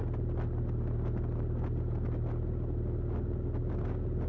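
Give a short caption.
Kawasaki VN750 Vulcan's V-twin engine running steadily while the bike climbs at cruising speed, a constant low drone.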